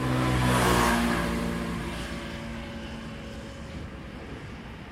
Jilin Rd., Taitung City - on the Road
Traffic Sound, Aircraft flying through, The weather is very hot
Zoom H2n MS +XY